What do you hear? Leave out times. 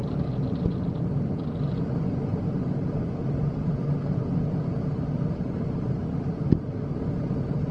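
Minced chicken sizzling in frying pans, with scattered knocks of a wooden spatula against the pan.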